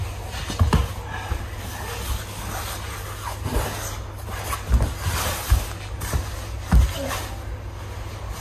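Two men grappling on a padded ring floor: bodies shifting and rolling on the mat, with a handful of dull thumps as weight lands, plus rustling of clothing and breathing.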